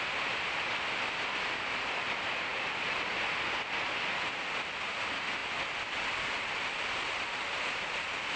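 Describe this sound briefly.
Heavy rain pouring down on a road and roofs, a steady dense hiss that does not let up.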